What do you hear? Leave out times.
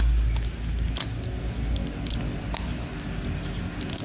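A small screwdriver working the screws out of a Shimano Sienna 2500 FE spinning reel's body: scattered sharp little clicks of the metal tip and reel parts at irregular intervals, over a low rumble.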